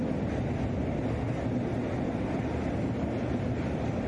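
Passenger train running over a steel truss bridge: a loud, steady rumble of wheels on rails, heard from inside the coach at an open window.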